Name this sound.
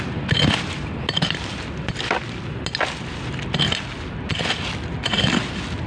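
hoe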